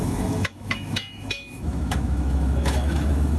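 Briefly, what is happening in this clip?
Metal spatula clanking and scraping on a large flat griddle as halved boiled eggs fry in green chilli paste, with irregular sharp knocks over a steady frying hiss.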